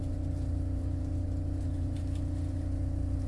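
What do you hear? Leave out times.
Steady hum of a stationary Market-Frankford Line subway car's onboard equipment: a low drone with a couple of held tones.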